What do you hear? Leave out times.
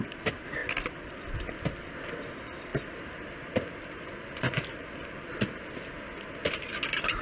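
Ice tool and boots working on hard glacier ice: irregular sharp knocks and scrapes as the points bite and slide, with light metallic clinking of climbing gear and a couple of short bouts of crunching.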